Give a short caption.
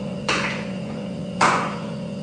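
Irregular clicks and knocks from an ergonomic office chair's plastic frame and headrest parts being handled and fitted during hand assembly, over a steady low hum.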